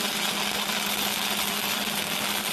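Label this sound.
welding arc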